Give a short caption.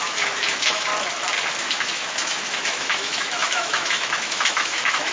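Heavy typhoon rain falling steadily on a wet yard and its puddles, with many separate drop hits heard through the constant rush.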